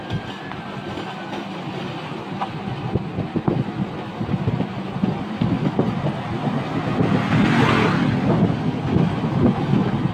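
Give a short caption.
Engine of a moving vehicle running steadily.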